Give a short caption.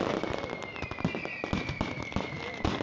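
Aerial fireworks going off in a dense, continuous barrage of crackling and bangs.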